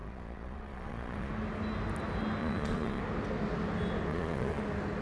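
Road traffic on a highway: a passing vehicle's noise swells from about a second in and holds, with a steady low engine hum under it.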